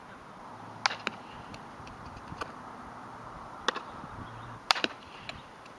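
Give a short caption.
Sharp cracks and pops of a softball being hit and fielded during infield practice: about six short impacts, some in quick pairs, over a faint outdoor background.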